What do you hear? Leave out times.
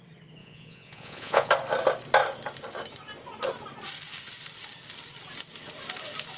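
Sliced onions frying in hot oil in a nonstick pan.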